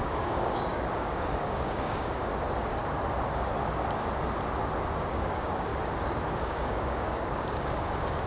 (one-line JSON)
{"title": "вулиця Шмідта, Костянтинівка, Донецька область, Украина - Звуки птиц в кустах", "date": "2018-10-10 08:23:00", "description": "Пение птиц в кустах и деревьях", "latitude": "48.53", "longitude": "37.69", "altitude": "82", "timezone": "Europe/Kiev"}